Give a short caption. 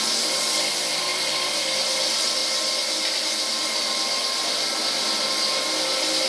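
Single-disc rotary floor machine sanding an old wooden parquet floor, its motor and abrasive pad running steadily against the wood with an even, unbroken noise.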